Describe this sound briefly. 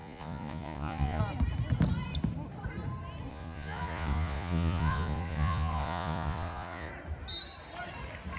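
Basketball game sounds in a large gym: a ball bouncing on the hardwood court among spectators' and players' voices and shouts.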